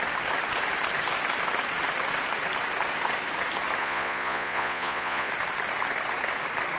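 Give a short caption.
A large audience applauding, a dense, steady clapping that holds at one level throughout.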